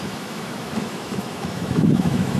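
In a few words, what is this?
train horn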